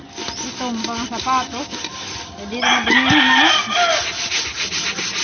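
A hand scrubbing the soot-blackened bottom of a rice pot with gritty dirt, a rough rubbing scrape repeated stroke after stroke. A rooster crows once about halfway through, the loudest sound, and chickens cluck before it.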